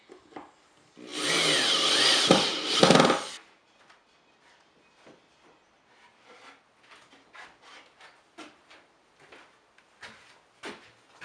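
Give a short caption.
Corded electric drill driving 3/4-inch screws through a metal plate into plywood.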